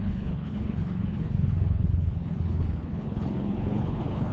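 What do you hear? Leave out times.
Road and traffic noise while driving: a steady low rumble of a vehicle on the road, with other vehicles swelling past several times.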